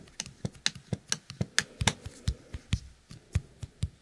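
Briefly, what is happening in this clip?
Fingertips coated with the sticky paste of a youkai kemuri toy being pressed together and pulled apart right at the ear of a binaural dummy-head microphone: a dense, irregular run of tiny sticky clicks and crackles.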